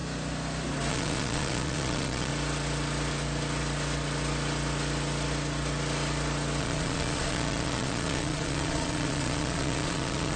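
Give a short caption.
Generac 2700 PSI gas pressure washer engine running steadily, with the spray hissing as a hard surface cleaner is pushed over concrete.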